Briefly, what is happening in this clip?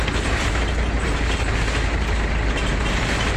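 Local bus driving along an unpaved forest road, heard from inside the driver's cab: the engine runs steadily under a heavy low rumble, mixed with loud road noise.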